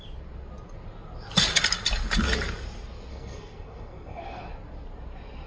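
A burst of rapid, sharp clinking clicks lasting about a second, starting about a second in, over a low steady background.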